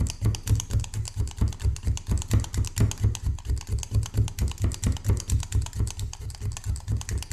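Seven-needle felting tool stabbing rapidly and repeatedly into layered wool on a bristle brush mat, about five even strokes a second, each a soft thump with a light click.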